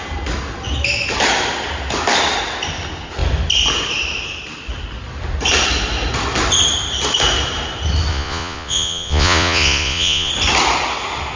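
Squash rally: the ball smacking off rackets and the walls again and again, with running footsteps and short shoe squeaks on the wooden court floor.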